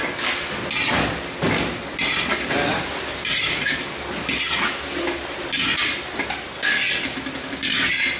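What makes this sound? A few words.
ladle and pan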